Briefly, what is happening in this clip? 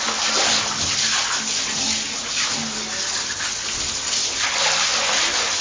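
Shower spray running steadily, water hissing onto a wet tiled floor.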